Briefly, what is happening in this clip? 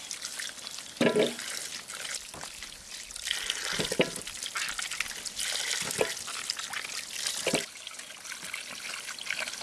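Running water pours over peeled onions being rinsed by hand in an aluminium basin of water.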